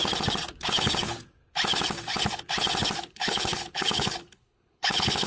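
Battery-powered MK46 SPW airsoft light machine gun firing a string of short bursts, each well under a second long, with rapid, evenly spaced shots inside each burst and brief pauses between bursts.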